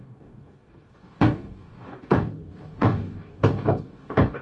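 A run of five sharp knocks, about one every three-quarters of a second, each dying away quickly; the fourth has a smaller knock close behind it.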